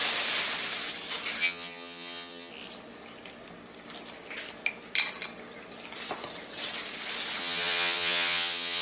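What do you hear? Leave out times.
Cat eating kibble from a ceramic bowl: scattered crunches and light clicks against the bowl, with two stretches of rustling hiss.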